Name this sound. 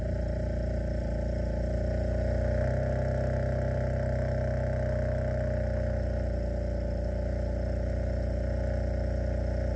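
car exhaust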